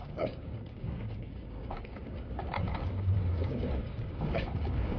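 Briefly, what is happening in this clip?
Knocks and rattles of a bicycle being moved up a stone stairwell, picked up by a camera mounted on its handlebar.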